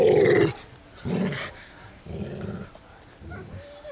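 Labrador dogs growling in play: a loud growl at the start, then three quieter growls about a second apart, and a short puppy whine near the end.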